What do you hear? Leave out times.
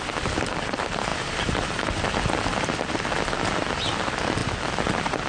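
Light rain falling steadily, many small drops tapping on an umbrella overhead and on wet pavement.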